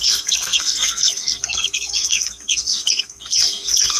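A crowd of newly hatched chicks peeping: many short, high, falling cheeps overlapping one another, growing thicker and louder near the end.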